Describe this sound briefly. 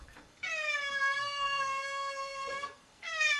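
A ginger tabby cat yowling while held in shallow bathwater: two long, drawn-out yowls.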